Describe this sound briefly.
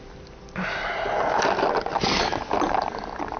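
Handling noise as plastic board-game miniatures are swapped on a small white display stand.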